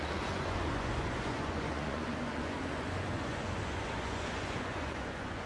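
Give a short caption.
Hamburg Hochbahn DT 2 metro train rolling away along an elevated viaduct, its running noise slowly fading, mixed with steady street traffic below.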